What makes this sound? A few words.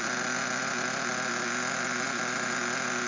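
nitro engine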